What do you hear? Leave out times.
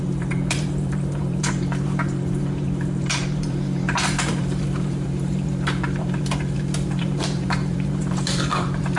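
Kitchen sounds at the stove while an egg fries: a glass jar and utensils clink and tap against the counter and pan now and then, over a steady low hum.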